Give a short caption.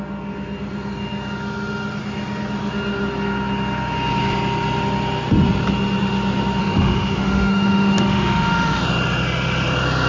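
Ram 5500's 6.7 Cummins turbo-diesel idling steadily, with a low hum and a few higher steady tones.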